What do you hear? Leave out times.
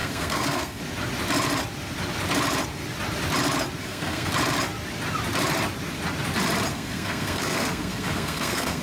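Automatic carton folder gluer running, belts and rollers carrying corrugated carton blanks through.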